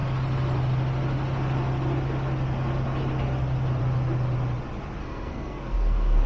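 Dump truck engine running with a steady low drone that drops away about four and a half seconds in, then a brief low rumble near the end.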